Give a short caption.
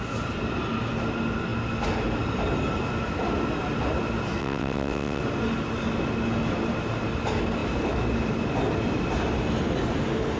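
New York City subway train running through the station.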